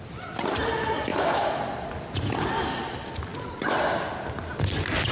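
Tennis ball bouncing on an indoor hard court and struck by rackets: a series of sharp knocks roughly a second apart, with a quicker cluster near the end.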